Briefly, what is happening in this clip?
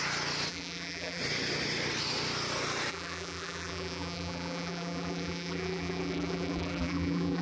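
Gas-engine pressure washer running steadily, its small engine heard under the hiss of the spray wand.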